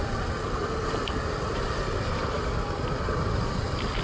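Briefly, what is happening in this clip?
Scale RC crawler with a brushed 540 electric motor driving off-road: a steady, noisy running sound of motor, gears and tyres, with a few small clicks.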